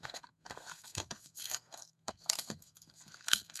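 Plastic shrink wrap being torn and peeled off a Blu-ray case, in irregular crinkling rips, the sharpest about three and a half seconds in.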